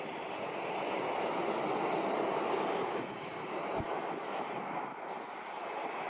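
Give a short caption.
Twin rear-mounted General Electric CF34 turbofans of a Mitsubishi CRJ-702ER regional jet at takeoff power, as the airliner rolls down the runway and climbs away.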